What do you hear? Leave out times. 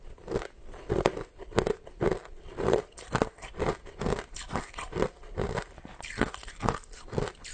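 Close-miked biting and chewing of green coloured ice.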